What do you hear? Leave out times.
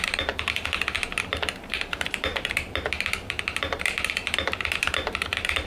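Mechanical keyboard typing: a Cyberboard R3 with lubed Boba U4T tactile switches, an aluminium plate, full foam and POM jelly keycaps, fast continuous keystrokes.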